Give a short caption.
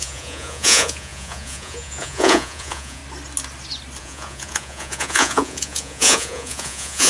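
Small metal parts and hand tools clicking and scraping in irregular bursts while a model steamboat is worked on by hand, over a steady low hum.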